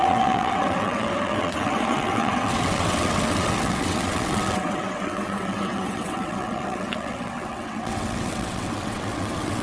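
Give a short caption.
A KAI CC206 diesel-electric locomotive's engine running steadily as it passes, with train wheels rolling over the track.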